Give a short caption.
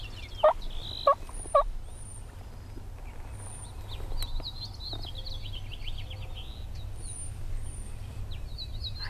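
Turkey calls.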